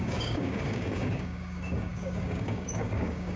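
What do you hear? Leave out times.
DAF CF refuse truck idling with its Terberg OmniDEL hydraulic lifter running as it raises and tips a green wheelie bin into the rear hopper. A steady low engine and pump tone sounds for much of the time, with several knocks and clatters from the bin and lifter.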